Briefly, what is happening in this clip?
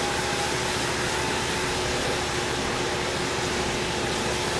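A low rumble.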